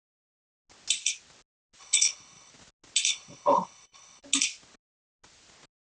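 Computer mouse clicking over near silence: four sharp clicks about a second apart, each a quick double tick, with a faint softer sound about three and a half seconds in.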